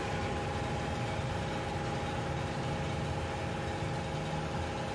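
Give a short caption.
Workshop air compressor running steadily.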